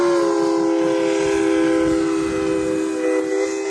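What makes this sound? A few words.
steam locomotive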